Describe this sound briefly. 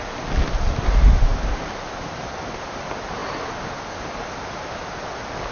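Steady outdoor rush of wind and flowing creek water.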